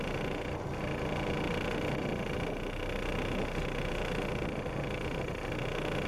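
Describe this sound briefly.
Mercury 2.5 hp two-stroke outboard motor running steadily just after a pull start, still on choke and in gear, pushing the small aluminum boat along.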